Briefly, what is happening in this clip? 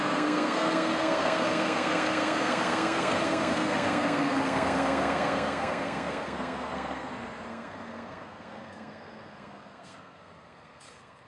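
Fire department aerial ladder truck pulling away and driving past.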